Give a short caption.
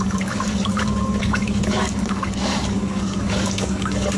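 Shallow swamp water splashing, dripping and trickling around hunters standing in flooded timber, with scattered light clicks and knocks. A steady low hum runs underneath.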